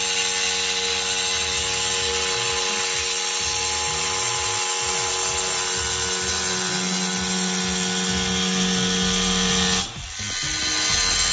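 Angle grinder cutting a curved line into a sandstone flag, its motor whine steady under the grinding noise of the blade in the stone. About ten seconds in, the whine drops away and a shorter, rougher stretch of grinding rises and then stops near the end.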